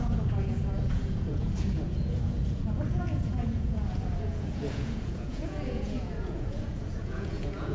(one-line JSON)
{"title": "Reszel, Poland, in the castle yard", "date": "2014-08-12 12:20:00", "description": "ambience of castle yard disturbed by plane", "latitude": "54.05", "longitude": "21.15", "altitude": "118", "timezone": "Europe/Warsaw"}